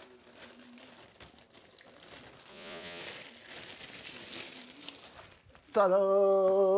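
Clear plastic bag crinkling and rustling as it is pulled off and bunched up by hand. About five and a half seconds in, a man's voice calls out a long, drawn-out "Ta-da!", the loudest sound here.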